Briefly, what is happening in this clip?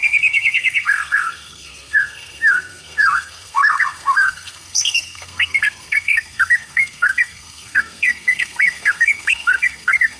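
Songbirds singing in a fast, varied stream of chirps, trills and whistled glides.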